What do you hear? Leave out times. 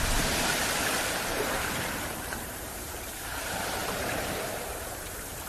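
Ocean surf.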